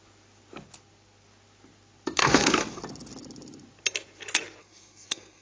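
Steel gate hinge being handled and lifted out of a fly press's V-block tooling: a loud metallic scraping rattle about two seconds in that lasts over a second, then a few sharp metal clicks and taps.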